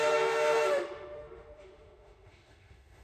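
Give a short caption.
Steam whistle of Baldwin 0-6-0 No. 58 blowing the grade-crossing signal, long, long, short, long, each blast a chord of several tones. It is preceded by the steady low rumble of the approaching train.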